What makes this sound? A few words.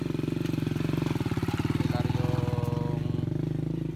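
engine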